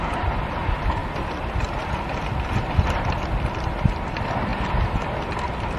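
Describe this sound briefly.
Wooden wind whirligig clacking in an irregular, hoof-like rhythm as its propeller spins and works the figure's arm, with wind rumbling on the microphone.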